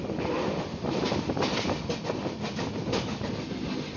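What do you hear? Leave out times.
Passenger train running at speed, heard loud from an open coach doorway: a steady rumble of wheels on the rails with frequent sharp clacks over the joints.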